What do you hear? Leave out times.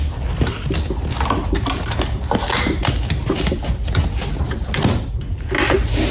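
Scattered small clicks and rustling from hands working on the underside of a 2014 Mitsubishi Mirage seat, handling its plastic wiring connector and pulling at the seat cover.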